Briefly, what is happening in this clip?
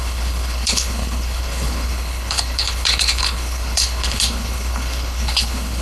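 Scattered keystrokes on a computer keyboard: single key presses and short runs of a few keys.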